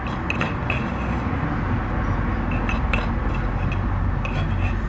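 Knife scraping crushed garlic out of a wooden mortar into a bowl, with a few light scrapes, clinks and knocks scattered through.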